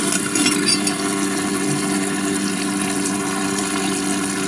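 Pot of broth and pasta heating on a camp stove toward a boil: a steady hiss with a low hum underneath, and a few faint clicks near the start.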